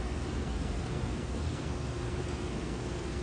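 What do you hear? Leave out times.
Toshiba RX-series escalator running: a steady low rumble and hiss with a faint steady hum.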